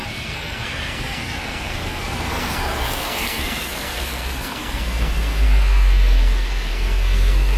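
Street traffic on a rain-wet road: a car passes with a swelling tyre hiss about three seconds in. From about five seconds in, a deep low rumble of a heavier vehicle grows loud and holds.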